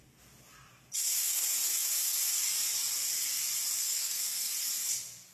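Handheld paint spray gun spraying: a steady hiss of air and paint that starts abruptly about a second in, runs for about four seconds, then fades out.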